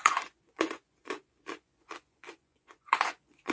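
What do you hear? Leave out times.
A person biting and chewing dry chalky clay, crisp crunches in runs with short pauses between.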